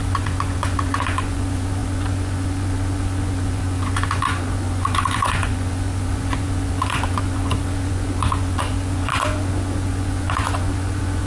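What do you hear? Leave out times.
Typing on a computer keyboard.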